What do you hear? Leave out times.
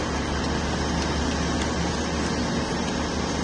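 Steady low rumble of distant heavy machinery and vehicles, with no distinct knocks or changes.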